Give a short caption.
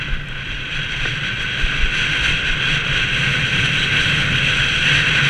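Wind rushing over an action camera's microphone and ski or board edges scraping across packed, chopped-up snow during a fast run down a groomed slope.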